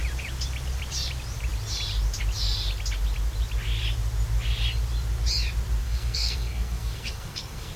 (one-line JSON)
{"title": "Savoie Technolac, Le Bourget du Lac 73370 France - Buisson chantant.", "date": "2022-06-20 11:45:00", "description": "Un hypolaïs polyglotte chante dans un buisson agité par le vent, quelques bruits de la circulation automobile. Sous un soleil de plomb je m'abrite sous un parapluie multicolore qui peut aussi servir d'abri antivent pour les micros sur pied.", "latitude": "45.64", "longitude": "5.88", "altitude": "234", "timezone": "Europe/Paris"}